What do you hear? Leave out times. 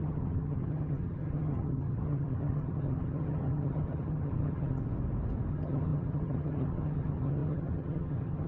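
Steady in-cabin noise of a Ford Focus cruising on a motorway: a constant low tyre and road rumble mixed with engine drone, heard from inside the car.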